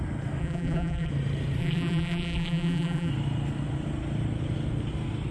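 A motor vehicle's engine running steadily, a low even hum that neither rises nor falls.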